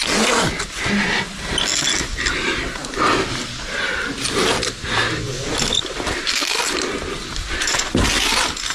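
Caver's rope-ascending gear, a handled ascender and carabiners on the rope, clinking and scraping irregularly while gloved hands and body scrape against the rock, as the climber hauls up over the lip of the pit.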